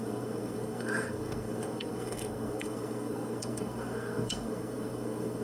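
Soldering iron working on capacitor pins of a TV power board: a few faint ticks and small crackles over a steady low hum, with one sharper click about four seconds in.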